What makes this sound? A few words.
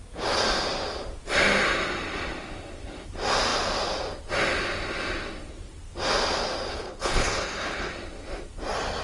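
breathing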